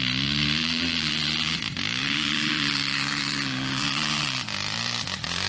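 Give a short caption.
Dirt bike engine revving, its pitch rising and falling over and over as the rider works the throttle across loose dirt, with a long drop in revs early on.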